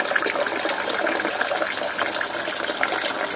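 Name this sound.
water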